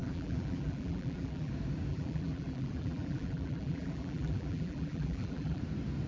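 Steady low rumble inside the passenger car of an EMU900 electric multiple unit commuter train, with no distinct events.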